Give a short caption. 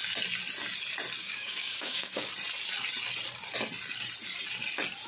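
Onions and tomatoes sizzling in hot pork fat in a stainless steel wok, with a metal spatula stirring and clicking against the pan.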